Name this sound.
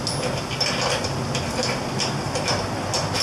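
ratchet wrench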